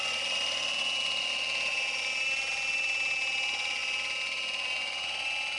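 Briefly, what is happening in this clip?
Electric motor and rotors of a 70 cm four-channel RC Airwolf model helicopter in flight: a steady high whine whose pitch wavers slightly as the throttle changes.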